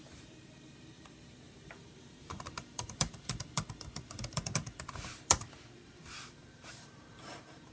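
Typing on a laptop keyboard: a quick run of keystrokes starting about two seconds in, ending with one louder keystroke, as an SSH command is entered.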